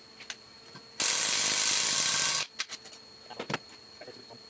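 Cordless power tool running in one burst of about a second and a half, undoing a 14 mm bolt on a cylinder head, then cutting off suddenly. Light clicks and knocks of tools being handled come before and after.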